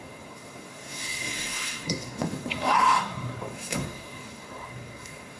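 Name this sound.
LEGO bricks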